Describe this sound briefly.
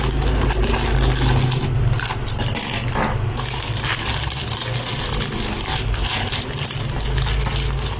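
Clear plastic bags crinkling and rustling as hands open them and handle the small Beyblade parts inside, with scattered small clicks of plastic pieces.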